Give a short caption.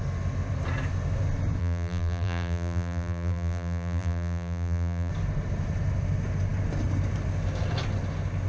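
Komatsu PC360LC-10 excavator's six-cylinder diesel engine running steadily with a deep hum, with a few sharp clicks or knocks now and then.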